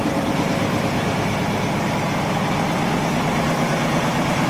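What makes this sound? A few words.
excavator engine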